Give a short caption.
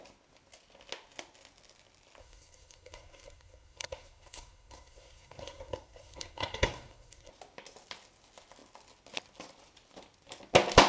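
Laminated poster and plastic laminating film being handled and flexed: irregular crinkling and crackling of the plastic sheet.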